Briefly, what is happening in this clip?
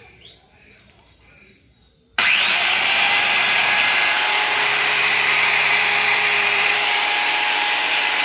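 Small bird chirps.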